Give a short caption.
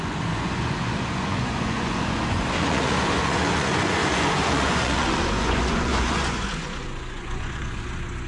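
Four-wheel-drive ute's engine revving under load as it climbs a rutted dirt track.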